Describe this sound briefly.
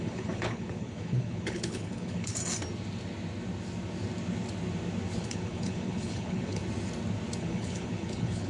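A steady low hum with scattered light clicks and taps, from a chayote being trimmed with a crinkle-cut knife and peeled with a hand peeler over a cutting board.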